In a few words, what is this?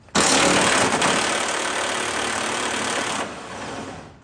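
power wrench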